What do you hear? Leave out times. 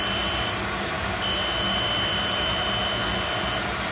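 Boyar Schultz Challenger Deluxe surface grinder running, its wheel grinding a light half-thousandth cut off a steel workpiece under a steady motor hum.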